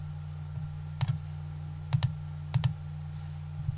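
Computer mouse clicking a few times, some clicks in quick pairs, over a steady low electrical hum.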